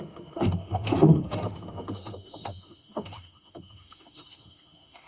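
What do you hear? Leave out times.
Steady high chirring of insects in the mangroves runs throughout, with a few short bird chirps.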